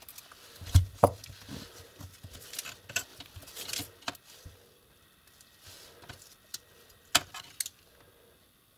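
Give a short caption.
Small screwdriver and loose metal screws clicking and tapping against a laptop's plastic case and motherboard as screws are taken out and set down. The light clicks and knocks come irregularly, with a handful of sharper ones.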